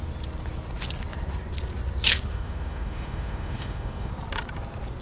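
Steady high-pitched insect chirring, over a low rumble, with a few faint clicks and one sharper click about two seconds in.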